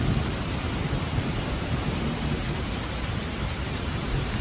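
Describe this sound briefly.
Heavy rain falling steadily.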